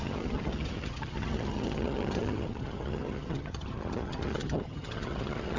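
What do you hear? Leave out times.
Mountain bike riding fast down a dirt trail: wind buffeting the microphone over the rumble of knobby tyres on dirt and many short clatters and rattles from the bike over bumps.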